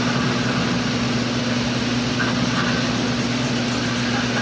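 Steady low machine hum with an even hiss behind it, from a running household appliance or motor.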